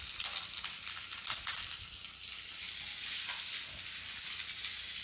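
Chopped onions sizzling in hot oil in a frying pan as they are stirred with a wooden spatula. There are crackles and scrapes through the first two seconds, then a steady sizzle.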